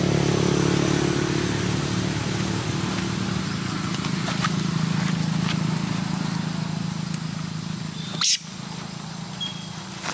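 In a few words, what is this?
engine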